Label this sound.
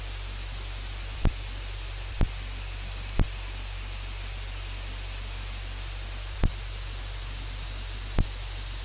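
cricket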